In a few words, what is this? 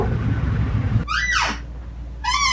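office chair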